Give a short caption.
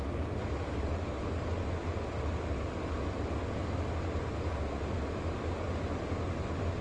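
Steady cabin noise inside a HondaJet's cockpit in flight.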